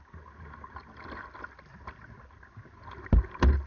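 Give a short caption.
Slalom kayak paddled hard.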